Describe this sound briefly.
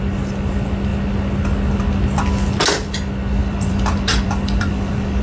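A few small clicks and taps from handling wire connectors and a metal attic fan housing.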